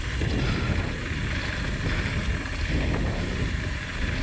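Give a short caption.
Mountain bike riding fast down a dirt downhill trail: wind rushing over the microphone.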